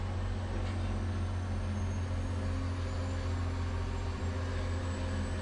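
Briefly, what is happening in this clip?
Diesel engine of an LGMG CMT96 off-highway dump truck running steadily under way, a constant deep drone, with a faint high whine that rises and falls several times.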